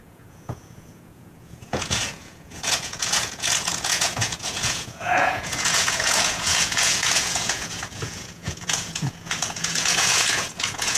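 Plastic packaging crinkling and crackling as it is handled and unwrapped, beginning about two seconds in and growing louder near the end.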